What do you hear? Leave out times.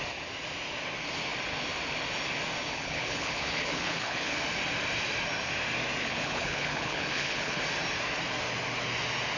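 Airbus A320-200 jet engines running at taxi power as the airliner rolls in toward its stand.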